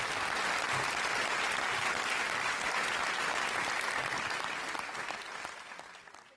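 Theatre audience applauding, a dense patter of many hand claps that fades out over the last couple of seconds.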